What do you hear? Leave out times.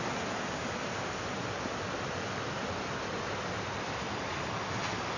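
Water rushing steadily over a small waterfall and down a shallow stream.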